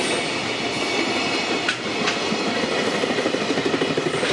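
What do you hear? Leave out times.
JR Freight container train's flat wagons rolling past at close range: a loud, steady rolling noise of steel wheels on the rails, with faint scattered clicks.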